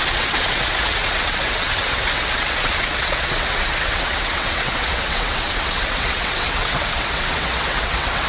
Tianmu, Shilin District - Hiking trails
walking in the Hiking trails, The sound of water, Cicadas, Frogs, Sony PCM D50 + Soundman OKM II
新北市 (New Taipei City), 中華民國, 23 June 2012